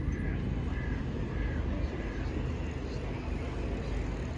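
Street ambience: a steady low rumble of city traffic.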